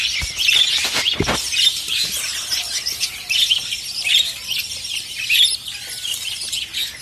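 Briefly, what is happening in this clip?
Many small caged parrots chirping, a steady stream of quick high-pitched chirps.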